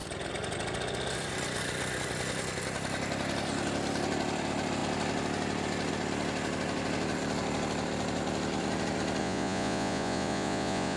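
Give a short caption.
Irregular clicks and rattles as a 1968 Victa Cortina 2 lawn mower is readied for starting.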